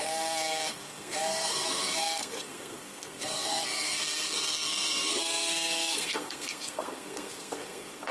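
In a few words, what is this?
electric motor tool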